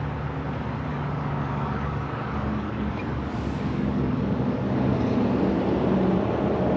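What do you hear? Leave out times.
Diesel-electric freight locomotives running as the train crawls along at low speed, a steady engine drone.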